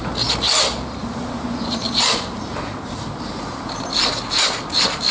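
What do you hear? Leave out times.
A series of short scraping, rasping rubs, about nine of them and some in quick pairs, from hand work on a freshly refitted rear drum brake.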